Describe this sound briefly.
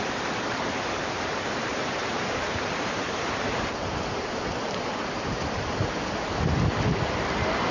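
Steady outdoor rushing noise of wind on the microphone.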